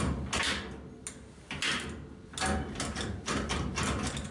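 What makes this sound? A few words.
clunks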